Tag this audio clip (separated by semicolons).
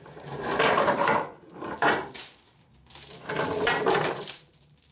carol; chain; christmas; dragging; dropping; rattling; xmas